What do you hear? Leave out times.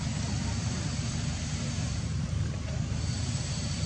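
Steady low rumble with a hiss over it, unchanging throughout.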